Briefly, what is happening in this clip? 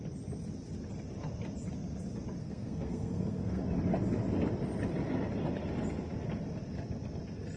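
A 1/8-scale ride-on backyard train rolling past on its track.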